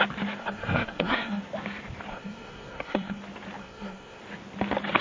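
Footsteps and rustling through forest undergrowth: irregular soft crunches and clicks, busiest about a second in and again near the end, over a steady low hum.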